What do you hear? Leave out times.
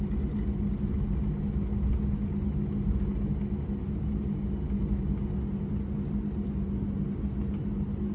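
Airbus A320 cabin noise.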